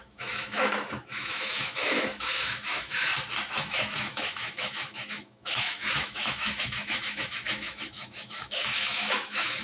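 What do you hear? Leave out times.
Rapid back-and-forth rubbing strokes of a hand tool along the joint between a model rocket's wooden fin and its body tube.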